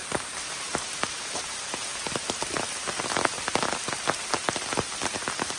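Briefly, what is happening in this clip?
Steady rain falling on woodland foliage, with many sharp individual drops landing close by.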